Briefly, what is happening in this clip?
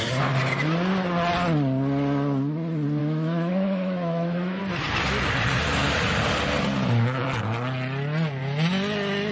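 Rally cars' turbocharged four-cylinder engines at full throttle on a snow stage, one car after another.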